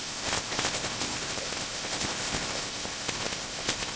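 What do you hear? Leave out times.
Tent fabric rustling and crinkling as it is unpacked and spread out over gravel, with many scattered crackles and clicks over a steady high hiss.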